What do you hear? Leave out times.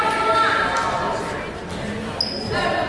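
A basketball bouncing on a hardwood gym floor, dribbled by a player at the free-throw line, with spectators' voices echoing around the hall.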